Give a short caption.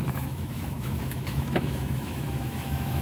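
Steady low rumble of a car's engine and tyres, heard from inside the cabin while driving on a wet mountain road.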